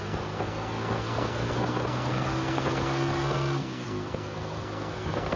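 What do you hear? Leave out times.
Motorcycle engine running under way on a loose sand track.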